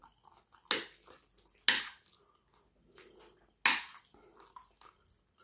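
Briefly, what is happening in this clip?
Metal fork clicking and scraping on a plate as curry and rice are picked up, about a dozen sharp separate clicks spread out, with chewing sounds between them.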